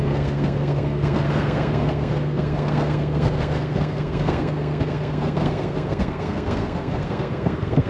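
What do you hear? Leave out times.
Honda Gold Wing motorcycle's flat-six engine running at steady cruise under a steady rush of riding wind on the microphone.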